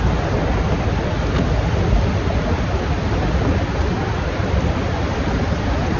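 Steady rushing noise of wind and fast-moving water, heaviest and most uneven in the low end.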